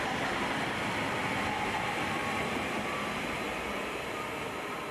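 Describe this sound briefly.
A train going by on the track.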